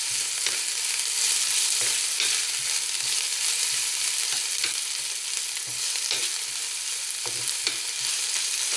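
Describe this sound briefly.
Chopped onion sizzling steadily in hot oil in a frying pan, stirred with a metal utensil that scrapes and clicks against the pan now and then.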